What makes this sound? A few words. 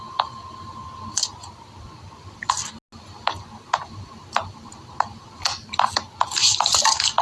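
clicks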